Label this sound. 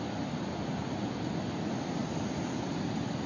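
river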